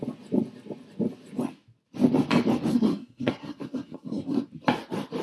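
Paper being hand-burnished onto an inked printing block with a small glass paperweight: quick back-and-forth rubbing strokes with a dry rasp, several a second, pausing briefly about one and a half seconds in.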